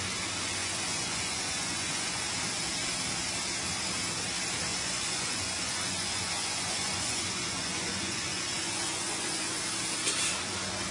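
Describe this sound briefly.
Steady hiss with a low hum from a CNC fiber laser tube-cutting machine running.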